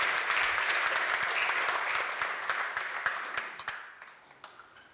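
Audience applauding: a dense patter of many hands clapping that dies away over about a second and a half, three to four seconds in, leaving a few scattered last claps.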